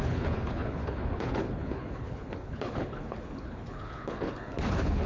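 Aerial firework shells bursting: a deep boom fading out in a long rumble, a few sharp pops, then another loud boom just before the end.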